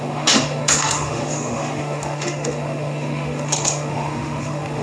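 A few faint, scattered clicks of a computer keyboard over a steady low electrical hum.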